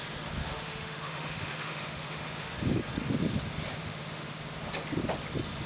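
Steady low engine hum with outdoor background noise. A cluster of brief, louder low thuds comes about three seconds in, and a few more around five seconds.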